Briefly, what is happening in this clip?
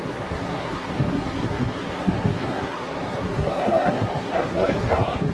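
Wind buffeting the microphone over the steady wash of surf on an open sea beach, swelling and dropping irregularly.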